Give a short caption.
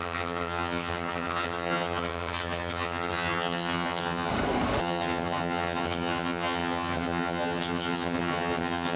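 A small fishing boat's engine running as the boat is moved to re-set its dragging anchor; its note shifts.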